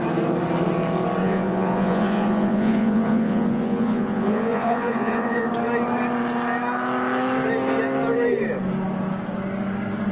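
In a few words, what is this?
race car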